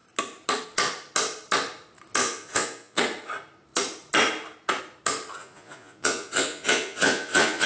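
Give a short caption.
Ball-peen hammer striking a strip of sheet metal over the edge of a metal block, bending it into a flange.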